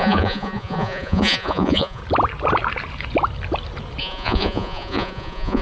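Water gurgling and bubbling irregularly out of the end of a flexible sprinkler hose into a muddy trench, as the new sprinkler line is flushed with garden-hose water to clear out dirt and debris.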